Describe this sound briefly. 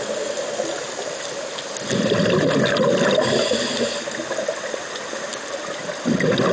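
Scuba regulator exhaust bubbles heard underwater.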